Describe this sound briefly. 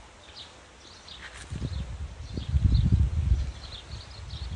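Outdoor garden ambience.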